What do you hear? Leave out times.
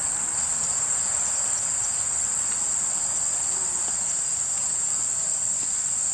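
Steady high-pitched insect chorus, crickets trilling without a break.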